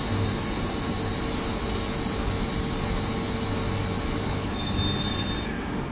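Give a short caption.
Ultrasonic tank running, treating the edges of immersed stainless steel parts: a steady high-pitched hiss over a faint hum.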